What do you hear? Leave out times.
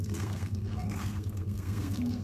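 Hands squishing and kneading raw chicken pieces and potato chunks in a wet spice paste in a stainless steel bowl: irregular wet squelching as the meat is marinated.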